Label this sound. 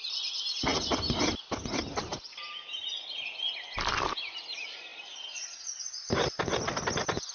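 trowel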